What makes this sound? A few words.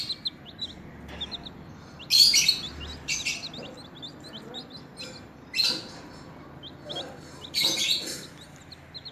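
chick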